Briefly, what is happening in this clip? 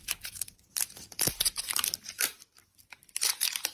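Printed plastic wrapper of a surprise toy lollipop being picked at and peeled off by hand: scattered bursts of crinkles and clicks.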